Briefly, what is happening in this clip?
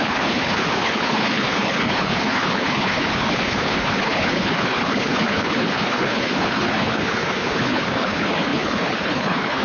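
Steady rush of water from a small mountain stream cascading over rocks.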